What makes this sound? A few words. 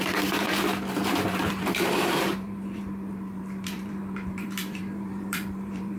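plastic packaging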